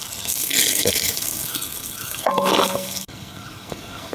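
Red sugar syrup poured from a steel mug into a clay pot, splashing in two pours, with a sharp clink of the mug at the start of the second. The sound cuts off suddenly about three seconds in.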